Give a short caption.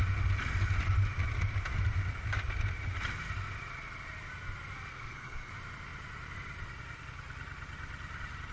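Motorcycle engine running as it is ridden.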